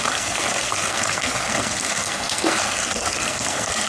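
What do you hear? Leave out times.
Steady rush and splash of churning water, with Asian small-clawed otters splashing about in it and an occasional sharp click.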